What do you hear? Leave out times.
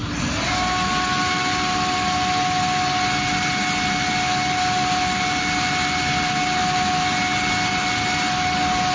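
FANUC Robodrill CNC machining centre running.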